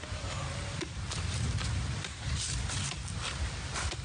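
A long-bladed knife chopping into the base of a bamboo shoot to cut it from the clump: a string of sharp blade strikes, roughly two a second, about eight or nine in all.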